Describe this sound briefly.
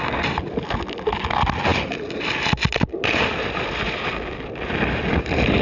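River water gurgling and rushing around a camera held underwater, the sound muffled and rising and falling unevenly, with scattered sharp knocks and scrapes as it moves over the gravel bed.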